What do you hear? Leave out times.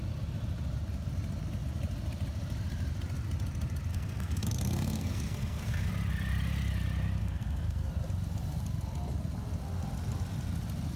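A line of motorcycles riding slowly past one after another, their engines making a steady deep rumble.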